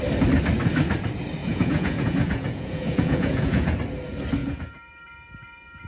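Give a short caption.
A train passing close by, its wheels clattering over the rails with a loud rumble.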